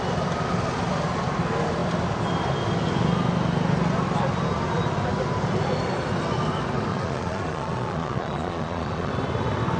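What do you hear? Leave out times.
Busy festival street din: vehicle engines, many overlapping voices and vehicle horns tooting.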